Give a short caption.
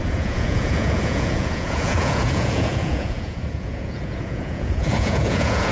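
Small sea waves breaking on a sandy beach and washing up the shore, the surf swelling and falling away in several separate surges.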